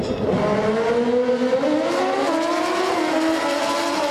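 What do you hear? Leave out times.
Two drag-racing sport bikes launching and running hard down the strip.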